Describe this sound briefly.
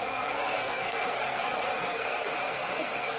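Steady hiss of the 3D printer's running fans with a faint high whine.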